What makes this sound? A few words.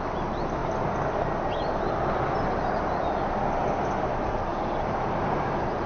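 birds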